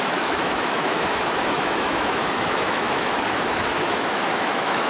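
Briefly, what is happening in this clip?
Brook at the head of the Řezná river flowing steadily, a continuous even rush of water.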